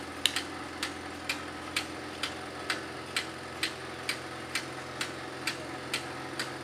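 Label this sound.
crossing bell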